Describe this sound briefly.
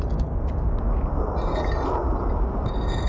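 Irregular scraping and rubbing of hard objects with sharp clicks scattered through, over a steady low rumble.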